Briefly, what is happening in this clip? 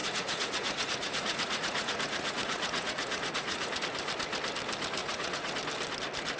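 Split-flap departure board flipping: a rapid, continuous clatter of flaps as the rows change over.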